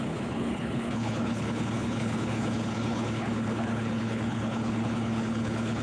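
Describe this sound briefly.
Engine running steadily, a constant low hum under a broad hiss.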